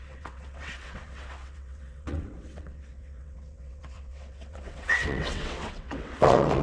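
Leather gauntlet work gloves being handled and pulled on: a few faint clicks at first, then rustling and scuffing in two louder stretches over the last two seconds, the first with a brief squeak.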